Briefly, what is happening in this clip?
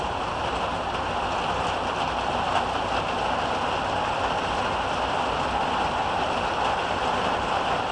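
Heavy rain pouring down in a steady hiss that slowly grows louder.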